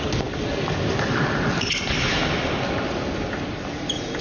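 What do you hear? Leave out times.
Table tennis ball clicking off the rackets and bouncing on the table during a rally, scattered sharp pings over the steady din of a large hall with voices and play at other tables.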